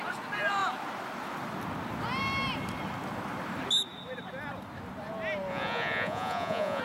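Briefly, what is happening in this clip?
Short shouts and calls from several voices at intervals over steady outdoor background noise.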